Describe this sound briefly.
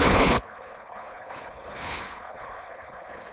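Class 387 Electrostar electric train running past at the platform, a steady hiss of running noise.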